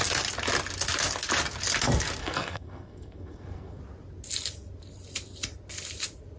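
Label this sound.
knife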